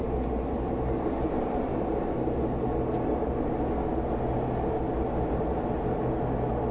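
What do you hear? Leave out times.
Athens metro train running between stations, a steady rumble with a constant low hum from the car and track.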